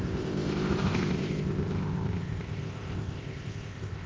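A low, steady rumble like a passing engine, swelling about a second in and then slowly fading.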